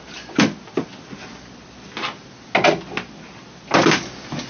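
Plastic cowl air-intake grille of a Peugeot 308 being worked loose by hand: a series of short plastic clicks, knocks and scrapes, the loudest about four seconds in.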